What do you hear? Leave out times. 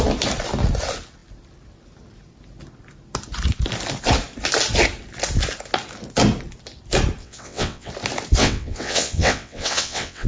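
Hands squishing, folding and stretching a glossy slime: rapid sticky crackles and little pops of air trapped in the slime.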